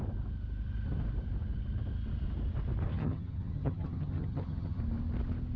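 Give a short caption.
Wind buffeting the microphone of a moving motorcycle.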